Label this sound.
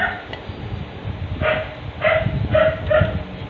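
dog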